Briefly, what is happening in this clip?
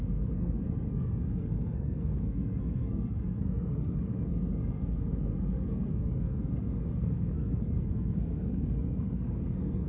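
Steady cabin noise of a Sukhoi Superjet 100 airliner in flight, heard from inside the cabin: the low rumble of its SaM146 turbofan engines and the rush of air over the fuselage, during the descent to landing. A faint steady hum sits above the rumble.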